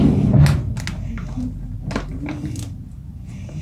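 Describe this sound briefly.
Crinkly plastic packet crackling and rustling in the hands while it is tipped and squeezed to pour its contents into a plastic cup, with irregular sharp crinkles.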